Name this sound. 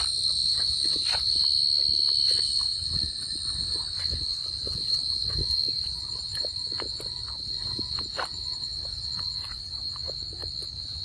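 insects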